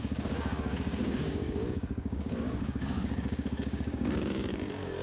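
Dirt bike engine idling with a steady fast beat, while other dirt bikes ride up and pass close by, their engines rising in pitch about a second in and again near the end.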